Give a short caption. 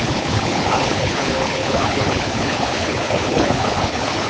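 Storm wind blowing hard across the microphone, with heavy rain and harbour waves washing against the quay wall. The rushing noise runs steadily and swells and eases a little.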